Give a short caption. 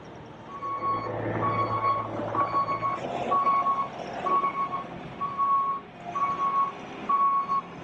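Bobcat T595 compact track loader reversing.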